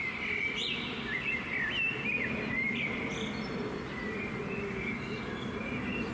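A songbird sings a quick phrase of whistled notes that swoop up and down, loudest in the first half, with fainter notes after it, over a steady low background rumble.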